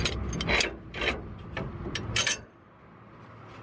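Steel suspension bracket and clamp parts being handled and fitted against a leaf spring, clinking and scraping. A string of irregularly spaced clicks and scrapes stops about two and a half seconds in.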